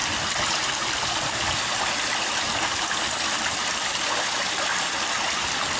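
Steady, unbroken trickle of moving water in a backyard pond.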